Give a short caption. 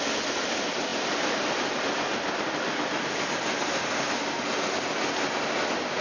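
A freight train's cars (covered hoppers, boxcars and tank cars) rolling across a steel truss railroad bridge, making a steady noise of steel wheels on the rails.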